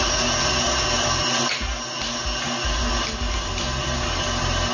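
KitchenAid Artisan stand mixer's motor running steadily as the beater churns thick cake batter, with a few sharp clicks partway through.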